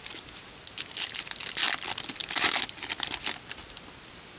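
Foil wrapper of a baseball card pack being torn open and crinkled by hand, in a run of crackling rips. The two loudest rips come a little under a second apart, around the middle, and the crackling stops after about three and a half seconds.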